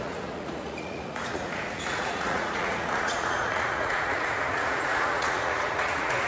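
Table tennis ball being struck back and forth, a few sharp clicks off paddle and table. About a second in, crowd noise and clapping swell up as the point ends.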